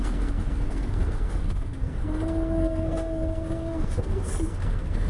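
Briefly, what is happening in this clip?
Steady low engine and road rumble inside a moving bus, loud on the microphone.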